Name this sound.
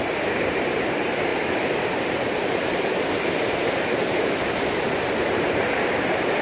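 ocean waves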